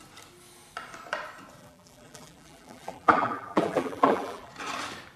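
Hand tools being handled and set down on a wooden workbench: two light clicks, then four louder knocks and clatters a little after the middle.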